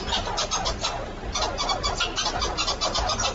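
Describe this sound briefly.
American red squirrel chattering.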